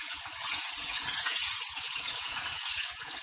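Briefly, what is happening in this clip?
Marinated chicken pieces sizzling steadily as they shallow-fry in hot oil in a wok.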